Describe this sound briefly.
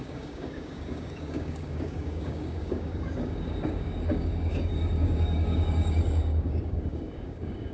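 A lash-up of EMD diesel-electric freight locomotives passing underneath.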